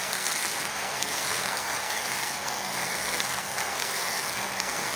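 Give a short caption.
EGO Power+ cordless string trimmer running and cutting through thick grass: a steady hiss of the spinning line through the grass over a faint motor hum.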